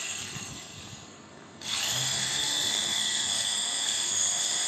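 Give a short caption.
Buildskill electric pistol-grip drill boring a hole through an aluminium disc held in a bench vise. A couple of short trigger bursts first.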